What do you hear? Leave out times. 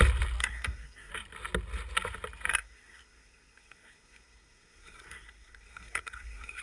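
Mountain bikes moving on a gravel forest trail: tyres crunching over grit and the bikes rattling, with sharp knocks now and then and a low wind rumble on the bike-mounted camera's microphone.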